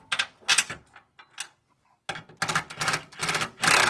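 Hand ratchet clicking as it runs a bolt into a steel bracket: two short bursts of clicks about half a second in, then a quick run of about five strokes from about two seconds in.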